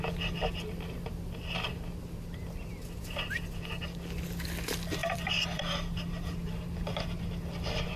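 Small terrier rooting about among dry leaves and tree roots, with a few light clicks and clinks about four and a half to five and a half seconds in, over a steady low hum.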